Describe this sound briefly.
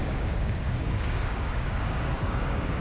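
Steady road noise of a car driving in city traffic: a continuous rumble of engine and tyres on the road.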